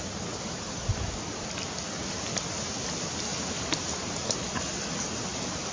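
Small wood fire crackling lightly, a few scattered clicks over a steady hiss, with a soft low knock about a second in.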